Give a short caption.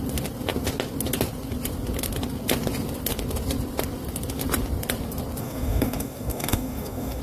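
Scattered faint clicks, scrapes and crackles at irregular intervals from digging into soil, over a faint steady low hum.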